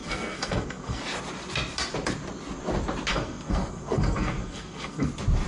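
A dishwasher being pushed and shifted in its under-counter opening: irregular knocks and clunks of its body against the cabinet and floor, with a few sharper clacks.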